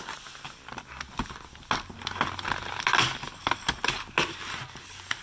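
Fingernail picking at and prying open a perforated cardboard advent-calendar door: scattered small clicks and crackles of card, the loudest about two and a half seconds in.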